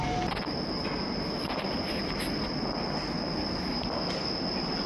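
A steady high-pitched whine, one unbroken tone that starts about half a second in, with a few light footstep taps on a hard floor. A short falling two-note beep sounds just as it begins.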